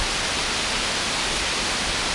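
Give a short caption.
Steady rushing of a river waterfall and the rapids below it, an even white-noise roar with no breaks.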